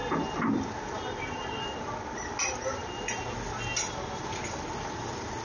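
Food-stall work sounds over a steady background noise: a short knock near the start, then three sharp clinks of utensils about a second apart.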